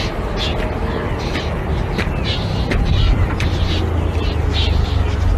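Crows cawing, short harsh calls repeating about twice a second, over wind rumbling on the microphone, with a few sharp clicks of handling noise.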